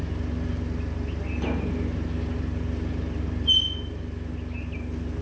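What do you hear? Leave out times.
A flatbed tow truck's engine runs steadily, powering the hydraulic tilting deck as it moves. A few short high chirps sound over the hum.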